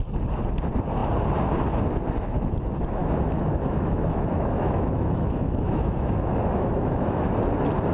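Steady, loud wind noise buffeting the microphone of an action camera on a mountain bike rolling down a dirt singletrack, with the rumble of the tyres on the trail beneath it.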